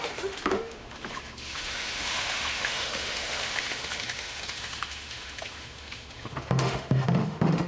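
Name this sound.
running water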